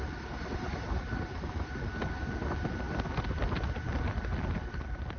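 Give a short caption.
Home-built electric outboard, a NetGain HyPer9 electric motor on a Johnson outboard lower unit, pushing an aluminum boat at speed: a steady high whine from the drive over rushing water. Wind buffets the microphone throughout.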